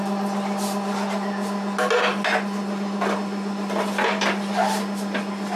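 Wooden folding camp chair being set down on a tile floor and unfolded: a string of hard wooden knocks and clacks as the slatted seat and legs swing open and hit the floor, with a cluster of them about one and a half seconds in, over a steady low hum.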